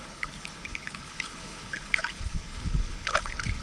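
Small splashes and drips of water around a landing net held in the river at the bank, with a low rumble on the microphone from about halfway through.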